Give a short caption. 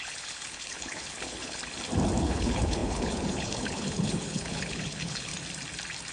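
Steady rain falling, an even hiss of drops.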